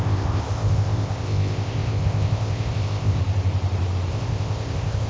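Steady roar of a large waterfall, a dense rushing noise, with a strong low rumble underneath.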